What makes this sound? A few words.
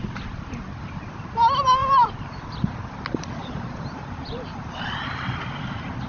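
softball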